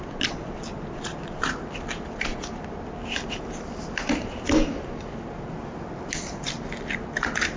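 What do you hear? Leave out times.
Knife cutting meat from the bones of a hanging deer carcass: scattered soft clicks and scrapes of the blade.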